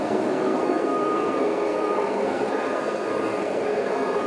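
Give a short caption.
Kirby Heritage 2 upright vacuum cleaner running steadily, fitted with its Rug Renovator carpet-shampoo attachment, with a constant motor whine over an even rush of air.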